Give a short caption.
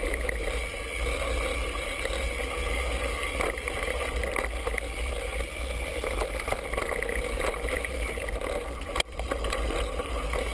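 Mountain bike riding dirt singletrack, heard through a handlebar-mounted GoPro.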